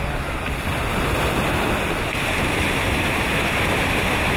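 Surf washing on a shore, with wind on the microphone: a steady rushing hiss that swells gently and eases again near the end.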